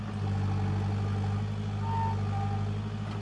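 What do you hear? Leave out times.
Case backhoe loader's diesel engine running steadily while the backhoe digs, its drone rising and falling slightly with the load. A few short clicks or clanks break through now and then.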